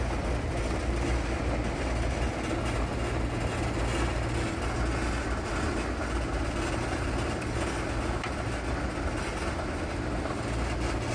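Steady low machinery hum, with one brief click about eight seconds in.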